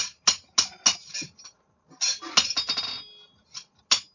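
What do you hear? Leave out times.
Angle grinder with an abrasive disc grinding a steel rod, its motor whining steadily.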